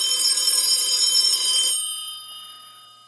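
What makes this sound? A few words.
telephone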